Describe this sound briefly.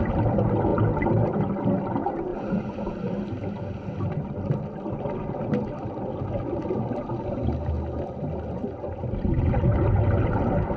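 Scuba regulator breathing, heard underwater through the camera housing.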